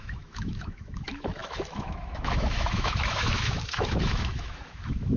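Wind buffeting the microphone with a steady low rumble, while a hooked barracuda splashes and thrashes at the surface beside the kayak. The splashing comes in irregular bursts, heaviest about halfway through.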